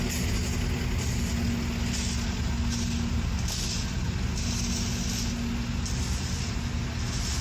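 Street traffic: a steady low rumble of motor vehicles with an engine hum, and short hissy swishes recurring about once a second.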